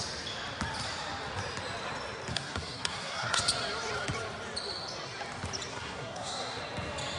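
Basketballs being dribbled on a hardwood gym floor: irregular thuds echoing in a large hall, under a background of indistinct voices.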